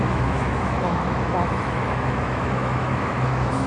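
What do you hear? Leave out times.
Street traffic with diesel city buses running close by at a bus stop, a bus engine running steadily low down.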